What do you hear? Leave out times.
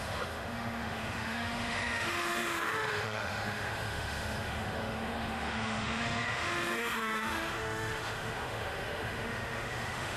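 Small engine of a model Sterling PT-1T biplane running steadily in flight.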